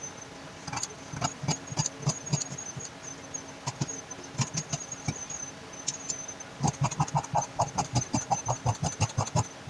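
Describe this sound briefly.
Tailor's shears cutting through trouser fabric along a chalked line.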